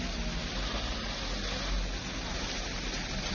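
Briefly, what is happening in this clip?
Diesel engine of a loaded Mitsubishi Fuso light truck running steadily under heavy load as it pulls through deep mud, with a constant low rumble and a broad hiss over it.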